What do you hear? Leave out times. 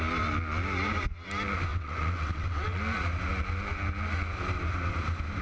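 Motocross bike engine revving up and down as the rider accelerates and shifts, heard close up from the bike. A steady low rumble runs underneath.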